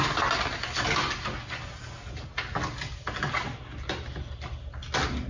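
Child's scissors snipping through paper, several separate cuts with paper rustling between them, the loudest just after the start.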